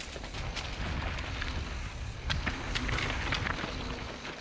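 Specialized Enduro Expert mountain bike riding fast down a rocky dirt trail, heard from a helmet-mounted GoPro: wind rumbling on the microphone, tyres rolling over dirt and rocks, and scattered clicks and knocks from the bike.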